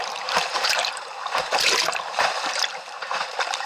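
Whitewater on a small river rapid rushing over the bow of a creek kayak. A steady roar of water is broken by a series of loud splashes as the bow punches through waves and the paddle strikes the water.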